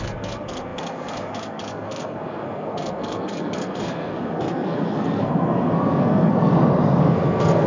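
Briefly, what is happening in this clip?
Jet engine noise of an Airbus A380 building steadily louder as it passes low and climbs out.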